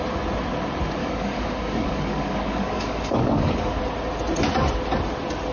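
Hand pallet jack loaded with boxes rolled out of a box truck's cargo bay onto its metal tail lift: two loud clunks about a second and a half apart, over a steady hum.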